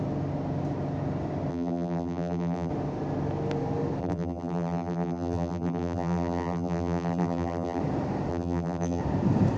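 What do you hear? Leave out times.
A train running steadily.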